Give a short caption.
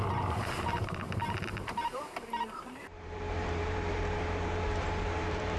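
Dashcam audio: a car engine and road noise drone steadily.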